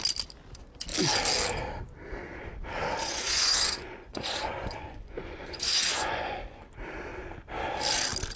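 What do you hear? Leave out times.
Via ferrata climbing gear in use.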